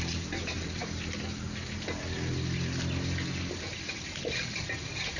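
A steady low engine-like drone that fades away a little past halfway, with faint small snaps of leafy okra stems being picked apart by hand.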